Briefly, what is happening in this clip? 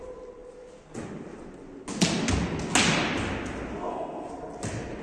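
Volleyballs being struck with forearms and hands in a passing drill.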